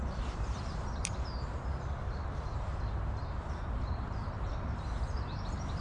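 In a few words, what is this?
river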